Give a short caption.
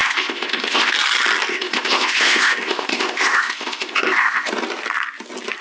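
Hands crushing and crumbling brittle dry soap pieces: dense crunching and crackling made of many sharp little snaps, in three long bouts with short near-silent pauses between them.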